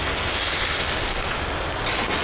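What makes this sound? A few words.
frying pan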